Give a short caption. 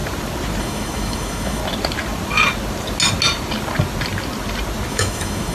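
Metal spoon clinking against a ceramic soup bowl while scooping soup.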